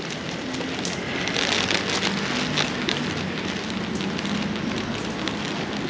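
Rain falling and pattering steadily on a surface, with many small ticks and a low steady hum underneath.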